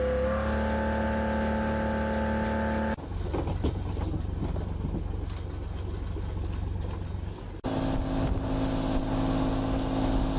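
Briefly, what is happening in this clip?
Fishing boat's engine running steadily in several abruptly cut stretches.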